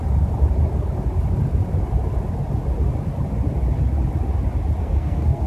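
A steady low outdoor rumble, mostly deep bass with no distinct events, and a faint click near the end.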